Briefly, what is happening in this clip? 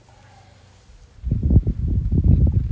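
Scattered small clicks and rattles of a bicycle being handled and loaded onto a packraft.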